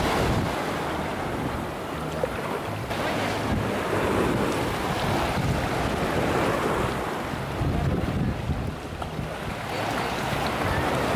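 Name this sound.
sea waves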